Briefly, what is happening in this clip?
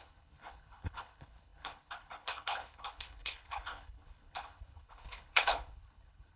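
Socket ratchet clicking in short, irregular runs as bolts on the side of an engine block are worked loose.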